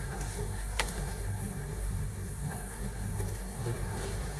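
Steady low electrical hum, with a faint click about a second in.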